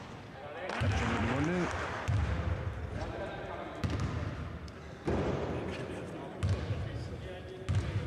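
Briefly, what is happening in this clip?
A basketball bouncing repeatedly on a hardwood court, with players shouting to each other in louder bursts several times.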